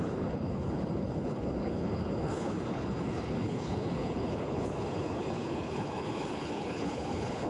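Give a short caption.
London Underground 1995 Stock tube train arriving from the tunnel and running into the station, its wheels rumbling loudly and steadily on the rails as it brakes.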